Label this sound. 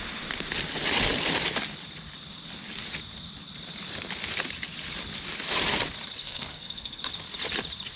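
forest ambience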